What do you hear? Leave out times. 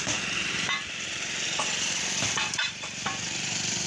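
Rubber inner tube being hauled by hand out of a truck tyre: scattered sharp slaps and knocks with a scraping rustle of rubber on rubber. A steady low hum runs underneath.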